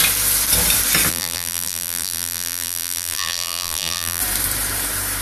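Hot oil sizzling in a karahi, with a metal wire skimmer scraping and clinking against the pan while fishing out a fried bitter gourd. The sharpest clink comes about three and a half seconds in.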